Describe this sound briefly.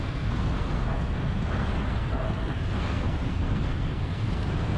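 Road traffic heard from a bicycle riding along a road: a steady low rumble of noise with vehicles swelling past now and then.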